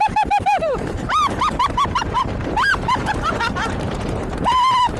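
People whooping, laughing and yelping as they slide down a tubing hill on snow tubes: a long held "woo" at the start, then quick bursts of laughter and short yelps, and another long whoop near the end that falls in pitch.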